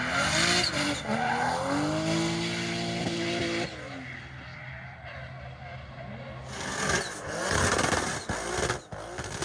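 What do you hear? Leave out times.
Nissan S13 drift car's RB25DET turbocharged straight-six revving hard, its pitch repeatedly rising and falling, with tyres squealing as the car slides sideways. Several short drift passes cut one after another.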